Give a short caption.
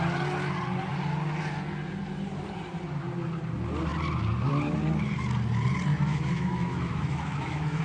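Engines of several 1600s-class oval race cars running hard as the pack laps the track, their notes rising and falling as the drivers rev through the turns, with tyre skidding under them.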